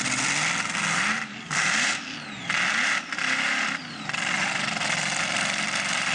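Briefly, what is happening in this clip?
Supercharged alcohol-burning Hemi V8 of a top alcohol sand dragster idling steadily.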